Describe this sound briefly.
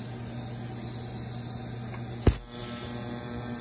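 TIG welding on stainless steel.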